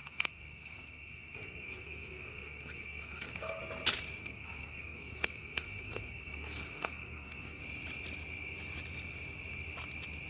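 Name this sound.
sizzling food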